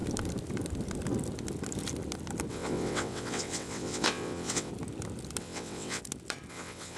Buryanek State Recreation Area - Camp Fire
Recording of a camp fire at the campground in the Burynanek State Recreation area.